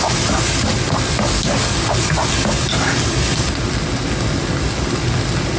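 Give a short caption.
A wooden spoon stirs and knocks against a nonstick wok while rice and chopped vegetables fry in oil.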